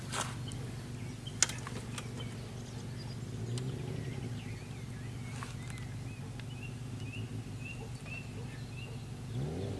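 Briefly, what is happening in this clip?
Outdoor ambience under a road bridge: a steady low hum, with small birds chirping.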